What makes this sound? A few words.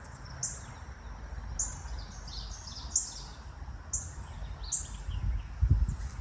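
bird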